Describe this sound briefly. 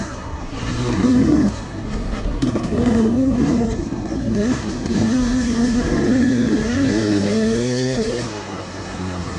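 Yamaha YZ250's single-cylinder two-stroke engine revving up and dropping back again and again as the bike is ridden hard. The rider says the clutch and top end are worn out.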